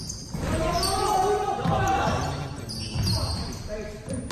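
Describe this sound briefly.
Basketball bouncing repeatedly on a hardwood gym floor during a full-court pickup game, with players' voices calling out between and over the bounces.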